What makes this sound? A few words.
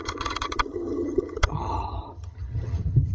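wrench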